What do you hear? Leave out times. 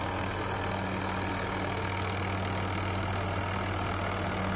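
MD 530FF helicopter flying in with a load slung on a long line.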